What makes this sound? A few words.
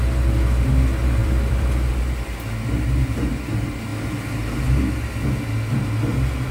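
rumble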